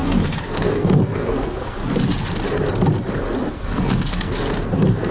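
Rowing shell at full pressure: sweep-oar blades splashing through the water and water rushing along the hull, pulsing in a steady rhythm with each stroke.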